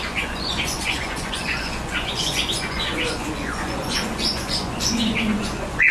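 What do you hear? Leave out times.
Small cage birds chirping with many short high notes, two sharper, louder calls standing out.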